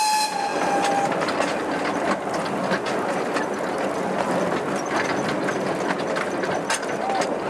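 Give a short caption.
A 15-inch-gauge steam train running, heard from an open carriage: a steady clatter of wheels over the rail joints.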